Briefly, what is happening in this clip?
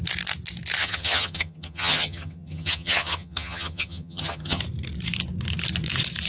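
Plastic wrapper of a trading-card pack being torn open and crinkled.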